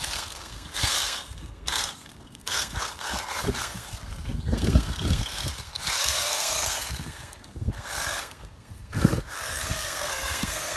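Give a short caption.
Electric motor of a radio-controlled toy buggy whining in repeated bursts with short breaks as it is driven across grass.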